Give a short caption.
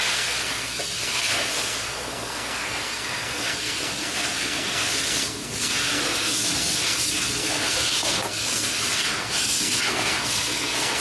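Steady rushing hiss with a low hum beneath it, broken by a few sharp clicks.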